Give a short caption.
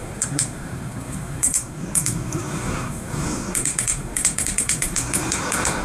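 Small, sharp clicks: a few scattered ones.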